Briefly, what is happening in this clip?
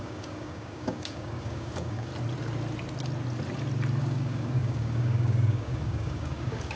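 Metal ladle stirring milk and rice in an aluminium pot, scraping and knocking against the pot's sides.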